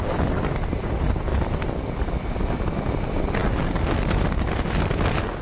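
Wind buffeting the microphone of a moving motorcycle: a loud, steady rushing rumble, easing slightly for a moment near the end.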